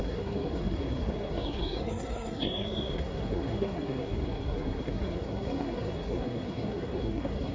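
Steady rush of river water flowing over stones, with a few short bird chirps about two to three seconds in.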